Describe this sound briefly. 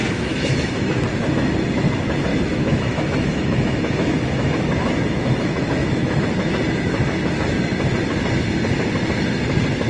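Long freight train of open-top steel wagons rolling past close by: a steady loud rumble of wheels on rail, with a few sharp clanks.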